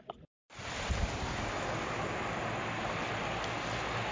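Steady rush of wind on the microphone and sea water around a boat, starting abruptly just under half a second in, after a brief shouted voice is cut off.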